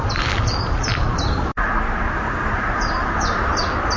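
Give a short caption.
Small songbirds chirping.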